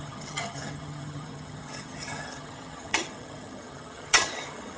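Steel ladle stirring boiling spinach moong dal in an aluminium kadhai, with sharp clinks of the ladle against the pan about three seconds in and again a second later, the second the loudest. A low steady hum runs underneath.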